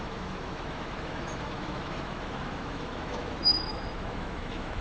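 City street traffic: a steady low rumble of motor vehicles running on the road.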